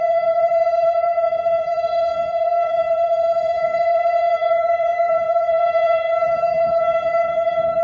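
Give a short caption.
ACA Quadren outdoor warning siren sounding a steady Alert tone, one held pitch at an even level. Fainter tones glide up and down underneath it.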